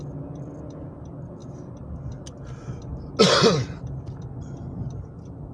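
A man clears his throat once with a short, loud cough about three seconds in, heard inside a moving car over the steady hum of engine and road. Faint ticking runs underneath.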